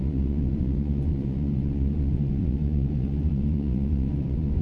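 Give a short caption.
Airbus A320neo cabin noise in flight: a loud, steady low rumble of engines and rushing air heard from inside the cabin, with a faint steady whine on top.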